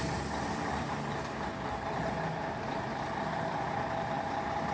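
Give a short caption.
A Freightliner FLD tractor's Cummins N14 inline-six diesel running at low revs as the truck manoeuvres slowly, with a steady whine over the engine note. A few brief sharp noises come through.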